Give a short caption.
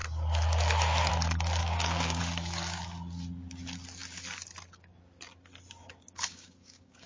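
Plastic zip-lock bag and bubble wrap crinkling and rustling as the bag is pulled open and the parts are handled, in uneven spells with small clicks. A steady low hum runs underneath.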